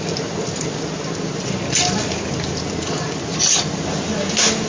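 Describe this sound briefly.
A lemon squeezed by hand over diced chicken in a plastic bowl: a few brief, faint squelches and taps, spread out with quiet between them.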